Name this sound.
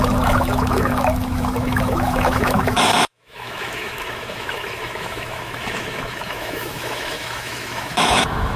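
static noise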